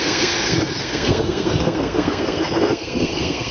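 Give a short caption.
Steady rushing noise of a small mountain waterfall mixed with wind buffeting the microphone.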